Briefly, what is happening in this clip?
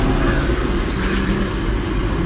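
Low engine rumble of a road vehicle running close by, slowly fading away.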